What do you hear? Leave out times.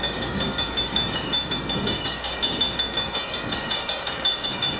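Horn of an approaching Amtrak San Diegan passenger train, led by a cab car, sounding short sharp blasts for a grade crossing.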